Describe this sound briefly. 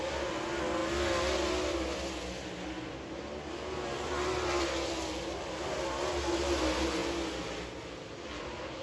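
Dirt late model race cars' V8 engines at full throttle, swelling loud and fading again several times as the cars pass through the turn.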